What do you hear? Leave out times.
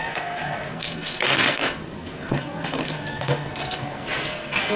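Plastic play coins of a Minnie Mouse Bow-tique toy cash register clicking and clattering as they are handled, in irregular taps with a few louder bunches of clatter.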